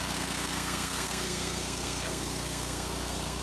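Small gasoline-powered water pump engine running steadily, with water rushing through the highbanker.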